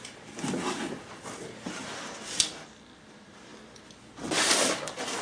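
A long cardboard shipping box being handled on a table: soft rustling with a sharp tap, a short scraping rush of cardboard about four and a half seconds in, and a sharp knock near the end.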